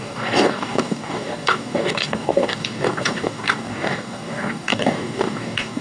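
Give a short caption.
Close-miked chewing of egg curry with rice eaten by hand.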